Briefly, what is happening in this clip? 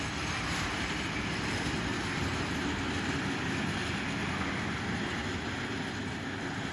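A freight train of high-sided open wagons rolling past close by: a steady, continuous noise of wheels running on the rails and rattling wagon bodies.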